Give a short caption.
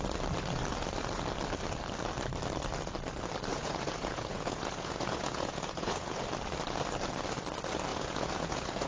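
Steady rain falling in a mountain thunderstorm.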